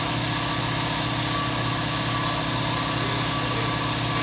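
Steady mechanical hum of a running machine, several constant tones over a fast low pulsing, unchanging throughout.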